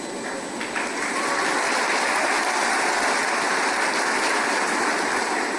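Large audience applauding steadily, the clapping swelling about a second in and holding even throughout.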